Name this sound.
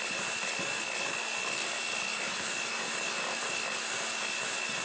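hand mixer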